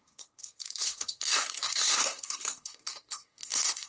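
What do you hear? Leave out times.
Foil wrapper of a Mosaic basketball card pack crinkling and tearing as it is picked up and ripped open by hand.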